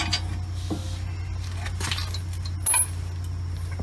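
Light metallic clicks and clinks of a brake caliper bracket's bolt and tools being handled, with one sharp, ringing clink about three seconds in. A steady low hum runs underneath.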